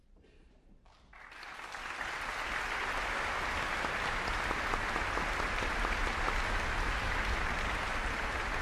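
Audience applauding. The clapping starts about a second in, swells quickly and then holds steady.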